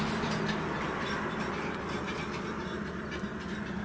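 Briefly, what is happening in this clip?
Road traffic: a steady engine hum.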